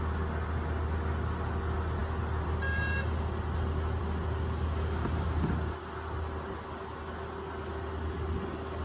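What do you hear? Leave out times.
Combine harvester's diesel engine running steadily under way, a deep drone with a steady hum above it, heard from the open cab.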